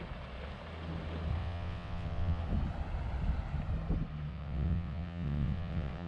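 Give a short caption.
A small motorboat running past on the water: a steady engine hum.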